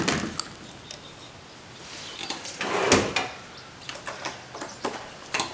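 Hand-handling noises of small carburetor parts and tools on a workbench: rustling and scraping about one and a half seconds in, then a few sharp clicks near the end.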